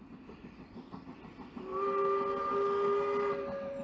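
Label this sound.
steam locomotive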